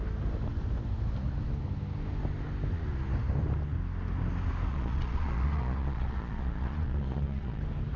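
Wind buffeting the microphone of a camera riding along on a moving bicycle: a steady low rumble with no break.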